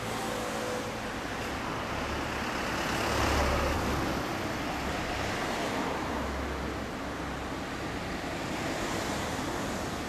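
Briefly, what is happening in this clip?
1999 Yamaha XJR400's air-cooled inline-four running through an aftermarket titanium 4-into-1 exhaust.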